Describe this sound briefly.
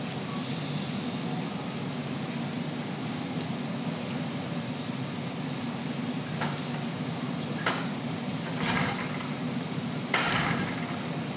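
Battery-equipped Tohatsu V38CS portable fire pump: after a steady low hum and a few clicks.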